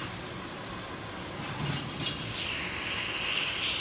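Intermodal freight train of double-stack container well cars rolling past close by: a steady rumble of wheels on rail, with some higher hissing from the rolling cars.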